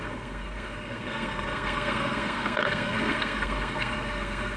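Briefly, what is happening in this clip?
Steady rush of air over a hang glider in flight, buffeting a camera mounted on the wing.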